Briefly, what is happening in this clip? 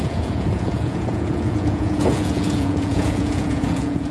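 City bus in motion, heard from inside the cabin: steady engine and road noise with scattered rattles and clicks.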